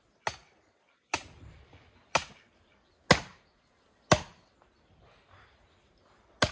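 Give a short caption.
Hatchet chopping bone-in bull meat on a wooden tree-stump block.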